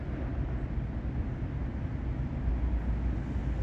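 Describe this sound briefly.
City street traffic.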